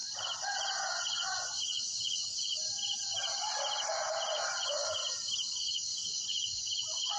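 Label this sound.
rooster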